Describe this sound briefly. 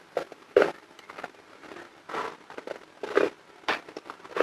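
Close-miked crunching and biting of hard homemade chalk and red-clay lollipops: irregular sharp crunches and clicks.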